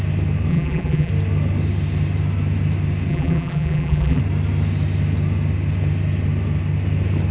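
A boat's engine running steadily under way: a loud, even low drone.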